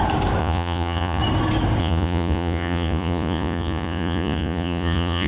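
Insects trilling in short repeated bursts, with a second, higher-pitched trill joining in through the middle, over a quiet low background rumble.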